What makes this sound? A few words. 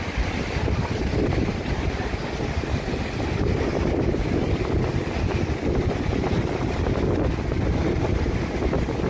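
wind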